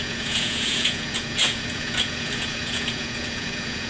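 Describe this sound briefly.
Baking paper crinkling and crackling in irregular bursts as hands fold and roll it around a soft meatloaf on a plastic cutting board, with a few sharper crackles along the way.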